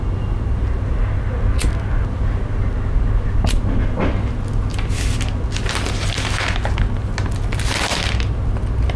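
Someone striking a light by hand in the dark: two sharp clicks, then three scraping strikes later on, over a steady low room hum.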